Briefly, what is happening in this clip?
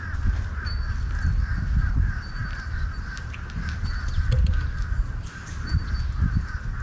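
Outdoor ambience.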